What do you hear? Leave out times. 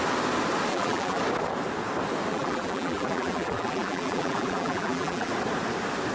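Steady rush of wind buffeting the microphone over the churning wake of a fast jet-boat ferry under way.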